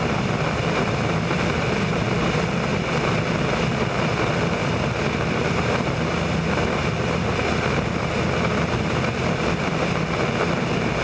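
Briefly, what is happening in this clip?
Single-engine propeller airplane in level flight: a steady engine and propeller drone with a low hum, mixed with the rush of air over the wing.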